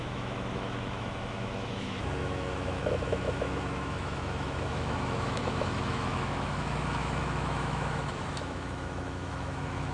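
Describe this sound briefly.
A car's engine and road noise while driving: a steady low hum under a noisy rush.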